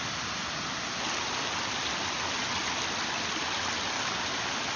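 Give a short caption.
Shallow river flowing over stones: a steady rushing of water.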